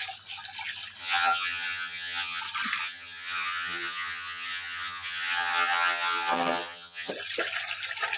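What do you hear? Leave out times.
Tap water running and splashing into a plastic basin while small crabs are rinsed and stirred by hand in a basket.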